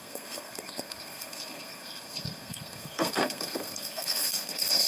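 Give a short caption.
Stainless steel bowls and metal tongs clinking.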